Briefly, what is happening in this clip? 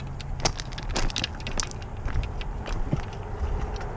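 Footsteps crunching on gravel, an irregular run of clicks and crunches, with light rattling from carried gear.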